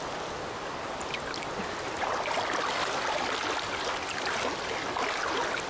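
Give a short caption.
Water splashing in irregular bursts as a person wades and swims in a river, over a steady background of flowing water.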